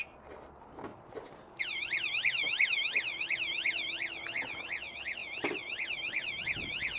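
Cheap self-contained motorcycle alarm: two short beeps, then, about one and a half seconds in, it goes off with a loud, fast up-and-down warbling siren, set off by the bike being handled. Near the end the siren switches to a quicker warble.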